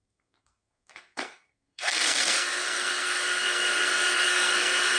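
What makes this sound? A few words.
cordless drill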